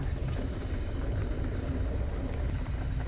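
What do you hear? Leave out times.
Wind rushing over the camera microphone and knobby tyres of a Trek Slash mountain bike rolling fast down a dirt and gravel trail, a steady rushing rumble.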